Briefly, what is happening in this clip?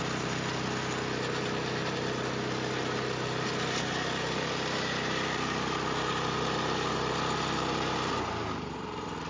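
Harbor Freight 212cc Predator Hemi single-cylinder engine on a Craftsman track-drive snowblower running steadily at high throttle.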